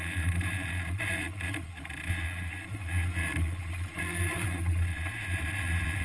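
Wind buffeting the microphone over water washing along the hull of a sailboat heeled under sail, with a few short knocks on deck.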